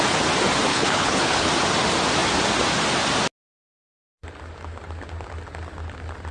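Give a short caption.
Muddy floodwater rushing through a village street in a loud, steady torrent.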